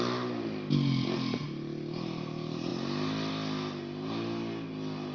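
Motorcycle engine carrying a load of timber, its pitch rising and falling several times with the throttle. It grows steadily fainter as the bike moves away.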